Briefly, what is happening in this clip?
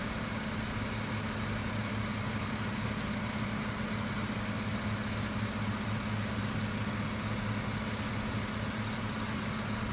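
Heavy DSNY sanitation trucks with front snow plows running steadily as they plow the street, with a constant engine drone.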